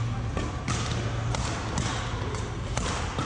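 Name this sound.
badminton racket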